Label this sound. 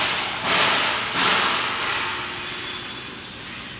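air tool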